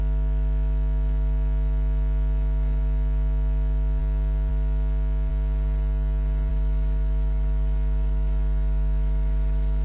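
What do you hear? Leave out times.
Steady low electrical mains hum with a faint buzz above it, unchanging, with no other sound.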